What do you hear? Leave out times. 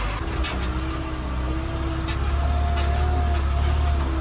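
Heavy diesel engines running, with a deep rumble and a steady whine that wavers slightly in pitch.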